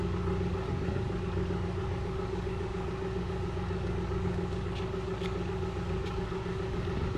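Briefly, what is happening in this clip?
Narrowboat engine idling steadily, with a few faint clicks over it.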